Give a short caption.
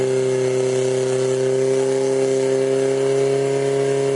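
Portable fire pump's engine held at high revs, pumping water out into the hose lines.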